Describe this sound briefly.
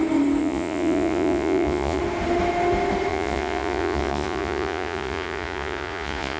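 Shinano Railway 115-series electric train accelerating, its traction motors whining in several tones that climb steadily in pitch.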